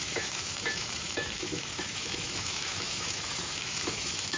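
Squash cubes and onion sizzling as they fry in a stainless steel skillet, stirred with a wooden spoon, with scattered scrapes and taps of the spoon against the pan.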